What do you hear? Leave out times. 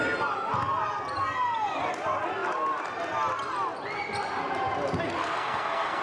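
Basketball game sound in a gym: sneakers squeaking on the hardwood court in short gliding chirps, the ball bouncing, and players' and spectators' voices echoing through the hall.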